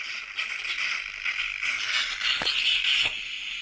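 Steady radio static hissing from the speaker of a Panasonic RX-FS60 radio-cassette recorder as its newly fitted volume control is turned up, with a couple of crackles: the set's audio output working again.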